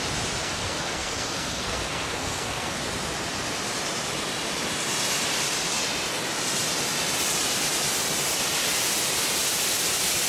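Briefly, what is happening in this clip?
A Furka HG 3/4 rack steam locomotive running past with its train, a dense steady hiss of steam and running noise.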